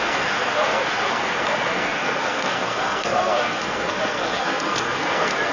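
Aptera 2e electric three-wheeler rolling slowly past, making little more than a soft steady road noise under the crowd's low background chatter. A faint high whine comes in during the last second and a half.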